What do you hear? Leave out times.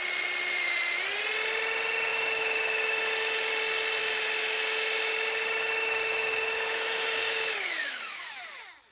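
Electric drill spinning an aluminium bicycle seatpost chucked in it, while box board loaded with polishing compound is pressed against the post: a steady motor whine over a hiss.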